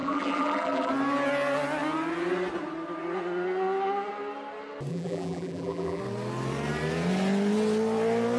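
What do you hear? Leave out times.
Racing motorcycle engines at full throttle, the pitch climbing in steps as the riders shift up through the gears.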